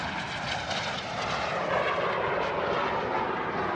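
A small jet aircraft flying an airshow pass overhead: its engine makes a loud, even rushing noise that swells over the first two seconds and then holds steady.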